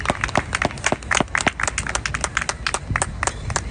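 Spectators clapping close to the microphone: a quick, irregular run of sharp hand claps that thins out near the end.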